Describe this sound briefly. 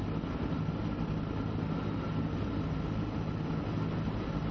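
A B-17 bomber's Wright R-1820 Cyclone nine-cylinder radial engines running steadily in flight, heard from inside the fuselage as a loud, deep, even hum.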